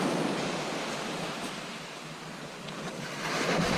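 Sea surf breaking and washing on a shingle beach, a steady rush that eases off around the middle and swells again near the end.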